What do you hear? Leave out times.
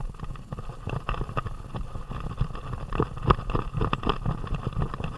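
Action camera bouncing on a running greyhound's tactical vest: a dense, irregular clatter of knocks and rubbing from the jolting mount and the dog's strides over a low rumble.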